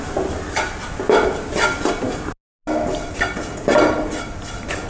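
A spatula stirring and scraping spice powders through sautéed onions in a nonstick pan, in a run of uneven scrapes and knocks while the powders roast. The sound drops out for a moment about halfway through.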